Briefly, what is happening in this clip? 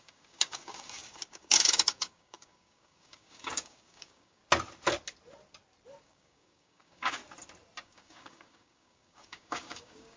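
Knocks, clicks and rattles of a metal ATX PC power supply and its wiring harness being handled and turned over on a wooden workbench.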